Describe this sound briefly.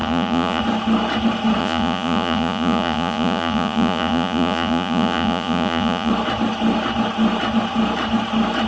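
High-pressure PCP air compressor running steadily under load with a fast pulsing hum, charging a 180cc airgun air cylinder late in the fill, past about 170 bar on the way to 200 bar.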